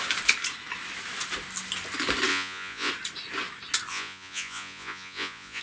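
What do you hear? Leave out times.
Harvest Snaps green pea snack crisps being crunched and chewed by two people: quick, irregular crackling crunches, with the crinkle of the plastic snack bag.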